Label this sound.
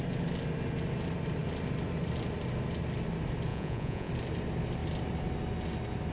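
vehicle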